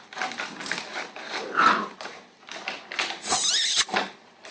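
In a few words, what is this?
whistle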